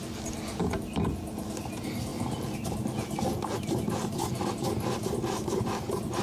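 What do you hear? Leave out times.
Hand screwdriver driving the mounting screws of a plastic LP gas/CO detector into a wooden cabinet panel: irregular clicks, knocks and scrapes from the screws, the tool and the detector's housing.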